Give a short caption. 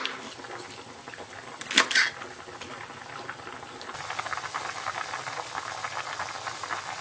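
A knife chopping thick green onions on a plastic cutting board, in scattered knocks.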